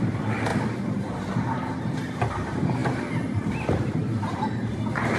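Bowling alley din: a steady low rumble of balls rolling down the lanes, with several sharp clacks of balls and pins striking.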